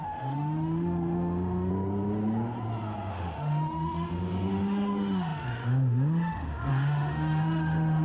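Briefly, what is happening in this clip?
Drift car's engine held at high revs, dropping briefly and climbing back several times, over a steady high-pitched squeal of tyres sliding sideways.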